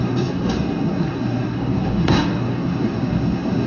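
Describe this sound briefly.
Basket air fryer running with a steady fan hum.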